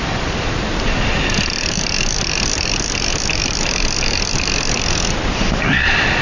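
Fishing reel's drag giving a faint, high buzz for about four seconds as a hooked blue shark pulls line off it, followed by a single knock about five and a half seconds in.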